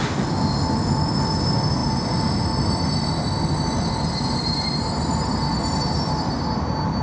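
Running noise heard inside a ČD class 460 electric multiple unit at speed: a steady rumble of wheels on rail with a thin steady whine over it. A short rush of noise just after the start is the tail of a freight train passing on the next track, and there is a knock near the end.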